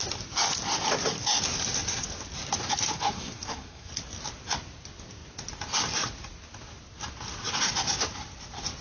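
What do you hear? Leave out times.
Hands handling a foamboard model revolving door with craft-stick parts: scratchy rubbing and irregular small clicks and taps of foamboard against foamboard and wood.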